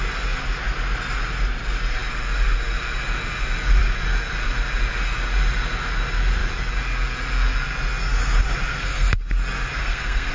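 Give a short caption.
Derbi Senda 50 SM DRD Racing's two-stroke 50 cc engine running under way, its pitch climbing as it revs and dropping sharply at gear changes, under heavy wind buffeting on the microphone.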